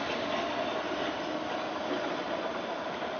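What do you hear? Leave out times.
London Underground S8 Stock train accelerating away.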